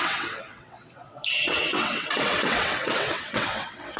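Badminton rally: a string of sharp racket hits on a shuttlecock and players' footfalls on the court floor, echoing in a large hall, with a short lull about a second in.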